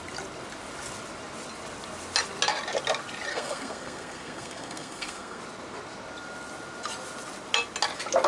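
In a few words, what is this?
ladle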